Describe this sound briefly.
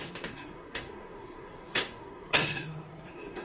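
Small steel parts clicking and clattering on a steel workbench.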